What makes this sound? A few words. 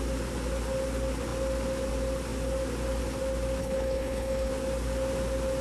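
tone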